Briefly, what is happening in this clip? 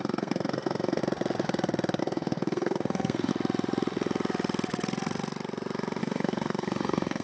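Honda CT90's small single-cylinder four-stroke engine running close to the microphone as the bike is ridden slowly over gravel, with the engine speed rising and falling.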